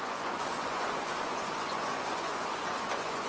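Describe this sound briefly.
Steady heavy rain falling, an even hiss with scattered sharp ticks of single drops.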